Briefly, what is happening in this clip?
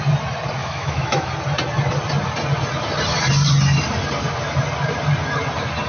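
Small vehicle's engine idling steadily, heard from inside the cab.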